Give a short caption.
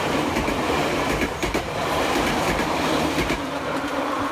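Level-crossing warning bell ringing in a steady repeated ding.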